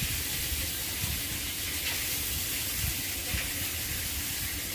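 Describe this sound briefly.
Steady, even hiss with a low rumble beneath it.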